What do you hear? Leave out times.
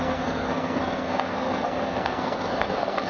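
Small-tire drag race cars' engines revving hard, the pitch sweeping up and down again and again.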